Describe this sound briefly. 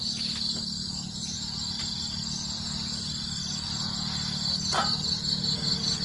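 Insects chirping in a steady, finely pulsing high trill, with a low steady hum beneath and a few light clicks.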